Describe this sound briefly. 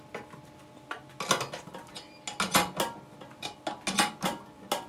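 Workshop clatter from a log being set up on a large wood lathe.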